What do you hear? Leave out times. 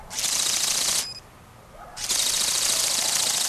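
Bionic Bird robotic bird drone flapping its wings: a fast, high-pitched rattle of rapid wing beats.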